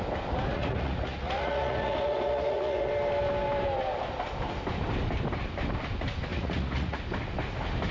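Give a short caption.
Passenger train rolling along with a steady rumble and clickety-clack of wheels over the rail joints.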